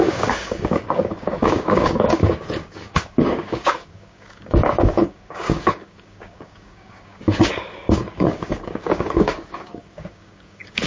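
Irregular knocks and rustles of things being handled and moved on a table, with a few faint vocal sounds from a baby who has just woken.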